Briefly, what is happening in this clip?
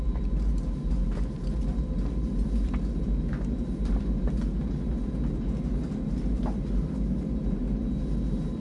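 Steady low rumble of a jet airliner's cabin interior in flight, with a faint steady hum over it and a few small scattered clicks.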